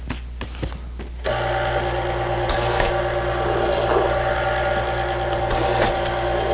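Dispensa-Matic Flex+Matic flat label applicator starting about a second in and running with a steady motor hum as flat cardboard cartons are fed through it, with sharp clicks twice as boxes pass and are labeled. Light cardboard handling before it starts.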